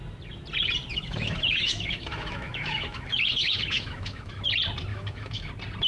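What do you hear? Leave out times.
Budgerigars chirping in an aviary.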